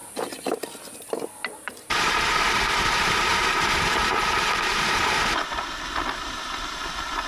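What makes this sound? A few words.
gas torch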